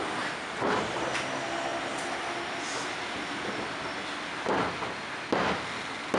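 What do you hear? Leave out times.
Wrestlers' bodies hitting a wrestling ring's mat.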